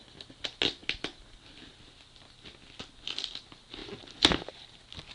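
Cardboard shipping box being opened by hand: tearing and crinkling of the box and its packing in a string of short scrapes and clicks, with one loud sharp crack about four seconds in.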